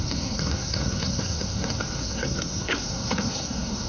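Small clicks and knocks of a bottle and its lid being handled on a wooden table, with one sharper click about two and a half seconds in. Insects chirr steadily and high-pitched underneath.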